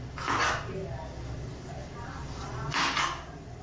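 Kitchen knife chopping fresh ginger on a plastic cutting board: two short bursts of knife strikes, one under half a second in and one about two and a half seconds in.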